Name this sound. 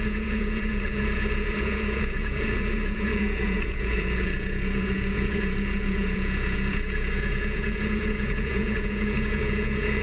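minibike engine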